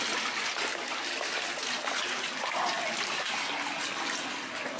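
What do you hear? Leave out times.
Water splashing and trickling: a steady rushing hiss with many small splashes and drips throughout.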